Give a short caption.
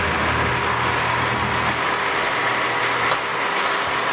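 Shopsmith Mark V table saw with a dado blade, its motor running steadily.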